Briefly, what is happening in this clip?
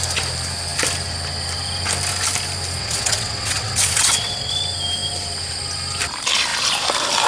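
Bricklayer's trowel working wet cement mortar on a hollow red brick wall: wet scraping and scattered knocks.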